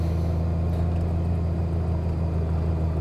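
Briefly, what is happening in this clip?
2018 Honda Gold Wing's flat-six engine running steadily as the motorcycle rides slowly along a dirt road, an even low drone with no revving.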